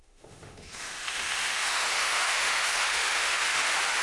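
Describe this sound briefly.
A moment of quiet.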